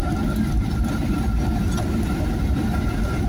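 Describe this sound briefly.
Cabin noise of a Boeing 737-900 on its landing rollout.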